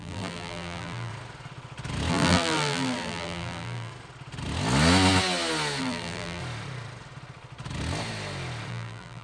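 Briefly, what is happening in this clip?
Honda CBR125R's 125 cc single-cylinder engine revved at standstill in repeated throttle blips, each rising and falling in pitch. About four softer blips come first.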